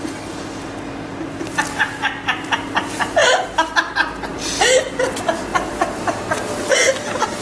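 Two people laughing, starting about one and a half seconds in: short, rapid bursts of laughter that grow louder and denser toward the end, over a steady low background hum.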